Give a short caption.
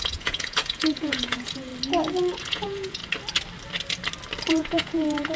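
Whole boiled eggs sizzling in hot oil in a metal kadhai, with repeated clicks and scrapes of a flat metal spatula against the pan as the eggs are turned.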